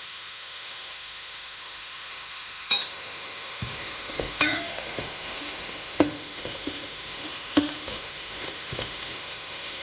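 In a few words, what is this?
frying vegetables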